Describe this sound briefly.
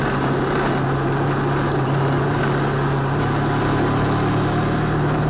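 CFMOTO 650MT's parallel-twin engine running steadily as the motorcycle rides along, its pitch stepping up and down several times as the throttle changes through the bends. A steady rush of wind noise from the bike-mounted camera runs under it.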